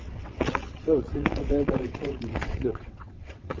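Footsteps on concrete steps, a scattering of light scuffs and taps, under a faint voice talking briefly twice.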